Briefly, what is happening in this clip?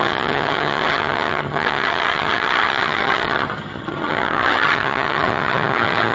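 Cock Brand ground spinner (chakri) firecracker spinning on the floor, giving off a loud, steady hiss. The hiss sags and drops away briefly several times.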